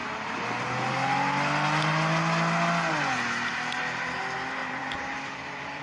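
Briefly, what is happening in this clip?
Two cars launch down a drag strip: their engines climb through the gears and fade into the distance. After a cut, from inside a Honda Accord Sport 2.0T.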